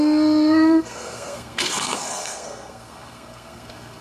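A child's voice holding a drawn-out 'Mosh' on one slightly rising note, ending about a second in. Near the middle comes a single sharp clack with a short rattle after it, as a small plastic Gogo's Crazy Bones figurine strikes a wall of wooden toy blocks.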